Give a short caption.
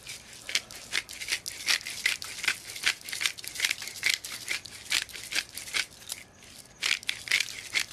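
Hand pepper mill grinding.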